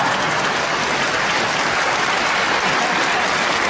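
Concert audience applauding steadily after a joke.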